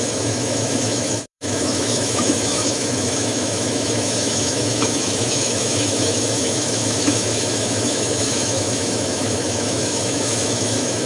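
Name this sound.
frying oil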